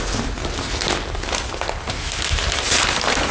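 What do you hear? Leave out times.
Newspaper pages rustling and crinkling as they are handled and turned, in several irregular swishes.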